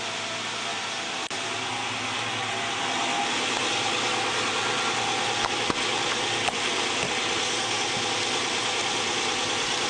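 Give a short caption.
2004 Nissan Xterra SE's V6 engine idling steadily, heard close to the exhaust, just after a start-up that left it blowing heavy white smoke and set a cylinder 6 misfire code.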